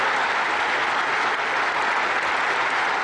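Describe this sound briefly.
Basketball arena crowd applauding steadily, an ovation for an injured player being stretchered off the court.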